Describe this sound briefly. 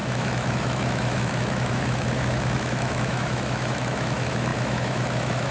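P-51D Mustang's Packard Merlin V-12 engine running at idle with the propeller turning.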